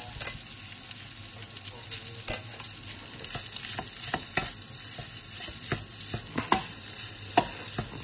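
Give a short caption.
Fried rice with chicken sausage sizzling in a non-stick wok while a wooden spatula stirs and scrapes it, with a steady frying hiss and frequent irregular knocks of the spatula against the pan.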